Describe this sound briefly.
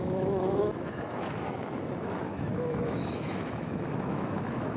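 Wind rush and road noise from a moving motorcycle.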